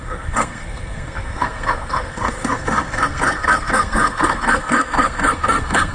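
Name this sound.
jeweler's saw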